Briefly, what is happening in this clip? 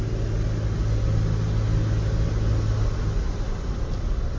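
Steady low rumble of a motor vehicle running.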